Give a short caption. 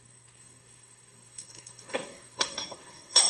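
Cast iron bench vise and a small metal hinge being handled.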